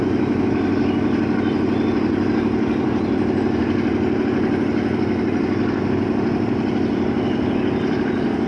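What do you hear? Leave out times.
Alsthom 4208 diesel locomotive idling steadily, a constant engine hum.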